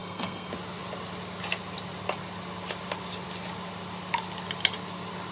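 Scattered light clicks and taps, about a dozen at irregular intervals, the two loudest close together near the end, over a steady low hum.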